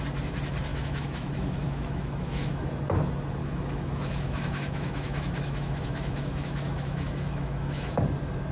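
A cylindrical salt canister shaken over a fish, giving a faint crackle and rattle, with two sharp taps, one about three seconds in and one near the end. A steady low hum runs underneath.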